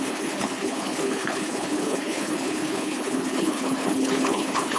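Steady hum of an electric fan motor filling the kitchen, with a few light clinks near the end.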